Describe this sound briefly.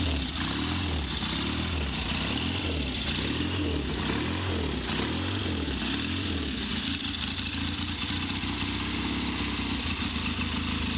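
Triumph flat-track motorcycle engine running at idle, a steady low note with the revs lifting a little now and then.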